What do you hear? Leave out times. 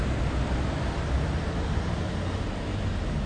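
Road traffic on a wet city street.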